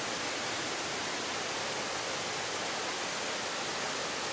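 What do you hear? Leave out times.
Water pouring from the open spillway gates of a concrete dam and crashing into the pool below: a loud, steady rushing noise that never lets up.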